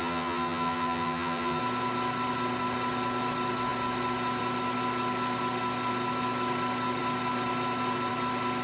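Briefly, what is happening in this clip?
Metal lathe running at constant speed while a carbide insert tool turns a taper point on a thin stainless steel rod: a steady machine whine with several fixed tones that holds even throughout.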